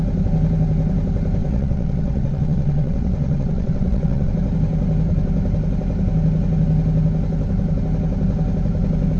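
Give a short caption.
Motorcycle engine idling steadily at close range, with an even, unchanging note.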